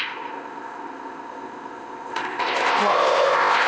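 A snooker arena crowd in a quiet hush, breaking into applause a little over two seconds in.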